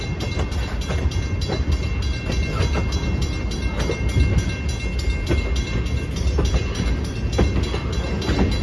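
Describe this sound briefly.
Freight train of tank cars rolling past: a steady low rumble of steel wheels on rail, with scattered clicks and knocks from the wheels and couplers.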